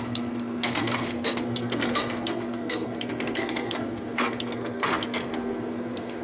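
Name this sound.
pots and pans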